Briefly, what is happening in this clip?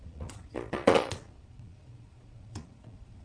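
Double-sided tear-and-tape adhesive and paper being handled by hand.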